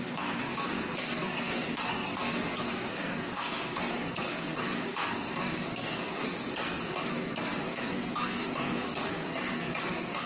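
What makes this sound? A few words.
cutting machine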